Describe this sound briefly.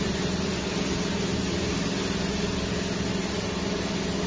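TIG welding on stainless steel pipe: a steady hiss with an electrical hum from the arc and the welding machine.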